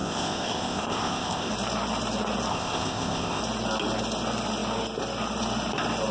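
A plastic spoon tapping and scraping against a steel saucepan of cooked rice four times as the rice is stirred, over the steady low hiss of the pot on the heat.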